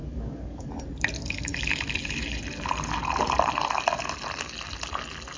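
Hot coffee poured from a pot into a ceramic mug: a steady splashing stream that starts about half a second in and tails off just before the end.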